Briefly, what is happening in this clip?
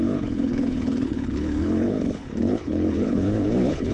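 Dirt bike engine running hard over rough ground, its revs constantly rising and falling, with brief chops off the throttle.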